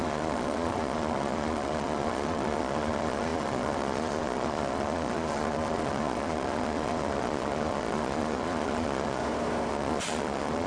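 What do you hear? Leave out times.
Diesel engine of a former JNR KiHa 30 series railcar idling, heard inside the driver's cab while the railcar stands still: a steady, unchanging drone.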